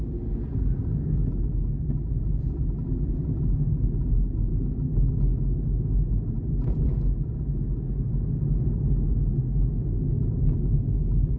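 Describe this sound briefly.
Steady low road and engine rumble of a vehicle driving along, heard from on board, with a few faint clicks.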